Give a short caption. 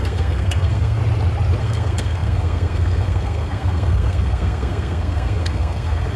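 Shallow creek flowing over rocks.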